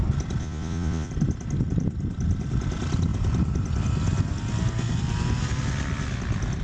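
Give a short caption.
Paramotor engine and propeller running over a rushing noise.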